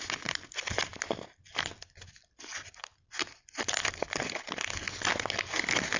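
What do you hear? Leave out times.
Foil soap wrapper crinkling and tearing as it is pulled open by hand: irregular crackles and rustles.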